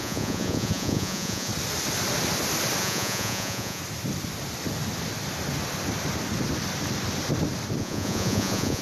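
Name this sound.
surf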